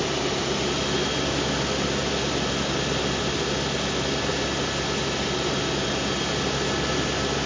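Steady drone of engine and airflow inside the cabin of an aircraft in flight, with a few faint steady whining tones above it.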